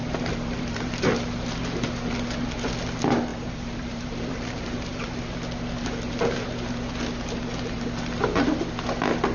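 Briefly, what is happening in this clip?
Plastic fish-shipping bag crinkling and crackling as the outer bag is pulled and torn off the sealed inner bag. The crackles are scattered.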